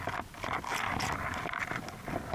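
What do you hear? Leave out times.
Underwater sound picked up by a GoPro in its waterproof housing.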